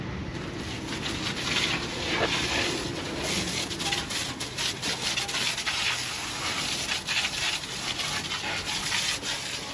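Water jet from a hose spraying and spattering against the steam locomotive's underside and ash pan as it is rinsed of corrosive ash. It is a continuous hiss that wavers as the spray moves about.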